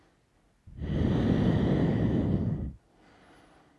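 A man's single long, audible breath through the mouth, lasting about two seconds and starting about a second in. It is effort breathing timed to repeated chest lifts in a prone back-strengthening exercise.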